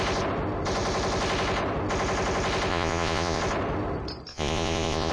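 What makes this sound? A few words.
machine gun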